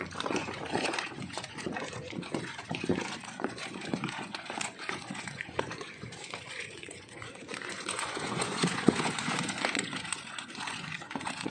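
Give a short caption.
Irregular splashing and sloshing of water.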